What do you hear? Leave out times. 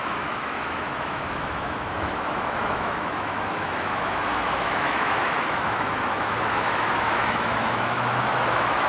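Steady city road traffic, with cars passing in slow swells.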